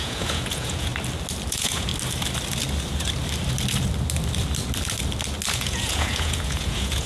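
Irregular crinkling and crackling with sharp clicks, bunched about one to two seconds in and again around four and a half to five and a half seconds in.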